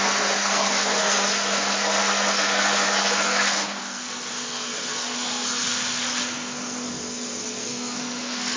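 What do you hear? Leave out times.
CNC plasma cutter's arc cutting 2 mm mild steel sheet: a loud, steady hiss over a low hum.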